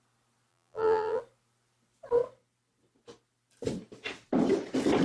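A cat meows about half a second in, then gives a shorter second call. From about three and a half seconds in, a quick run of thumps and scuffles follows as the cats scamper and jump about the floor and cat tree.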